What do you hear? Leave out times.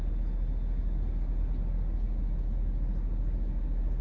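Steady low engine rumble of an idling motorhome, heard from inside its cab.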